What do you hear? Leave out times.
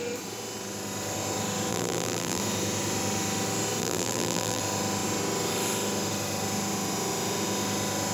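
Hydraulic power pack of a semi-automatic paper plate making machine running with a steady hum while the die presses a plate.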